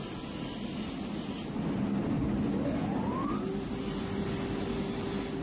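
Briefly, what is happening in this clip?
Rubber-belt crawler shot blasting machine running, a steady mechanical hum with hiss.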